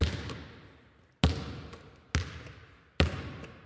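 A basketball bouncing four times on a hard floor, each bounce with a short ringing tail and the bounces coming slightly closer together.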